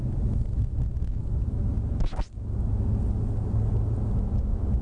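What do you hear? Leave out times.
Low steady rumble of a car heard from inside its cabin.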